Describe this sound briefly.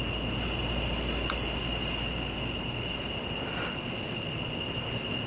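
A night chorus of crickets and other insects.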